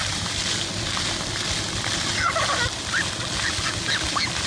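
Splash-pad fountain jets spraying, a steady hiss of falling water. From about two seconds in, a run of short, high chirping squeals comes a couple of times a second over it.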